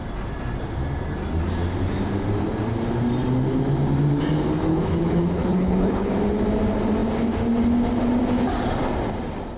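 London Underground Bakerloo line train (1972 Stock) running through the tube tunnel. Its motor whine rises steadily in pitch as it picks up speed, over a loud rumble and rattle of wheels on rail.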